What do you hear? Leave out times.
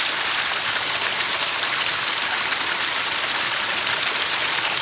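Stream water flowing in a steady, unbroken rush, bright and hissing, with no change in level.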